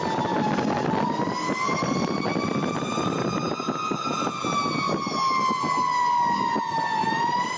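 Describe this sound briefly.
Fire truck siren wailing as the 2008 Pierce Arrow XT aerial ladder truck responds to an emergency, heard from inside the cab over its engine and road noise. The pitch rises and falls unevenly.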